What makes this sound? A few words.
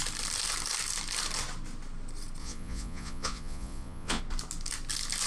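card pack wrapper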